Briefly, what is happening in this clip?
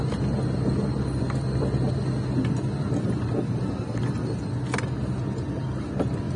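Heavy truck's diesel engine running steadily while driving, a low even drone with a few light clicks and rattles.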